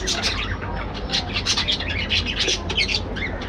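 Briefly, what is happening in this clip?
A colony of budgerigars calling constantly, with many short, rapid chirps overlapping one another.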